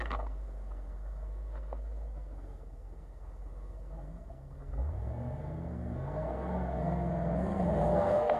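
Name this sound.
SUV engine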